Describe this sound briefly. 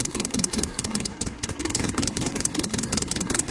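Homemade remote-control model tractor running under its motor, a fast, steady, engine-like clatter, easing off briefly a few times.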